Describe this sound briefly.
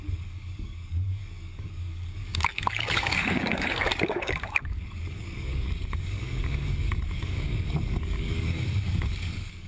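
Shallow stream water gurgling and splashing around a GoPro in its waterproof housing, held at the surface and dipped under. A muffled low rumble runs throughout.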